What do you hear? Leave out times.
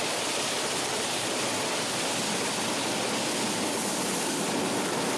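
Steady rushing noise of a train travelling at speed, heard from one of its windows: air rush and running noise, with no distinct beat.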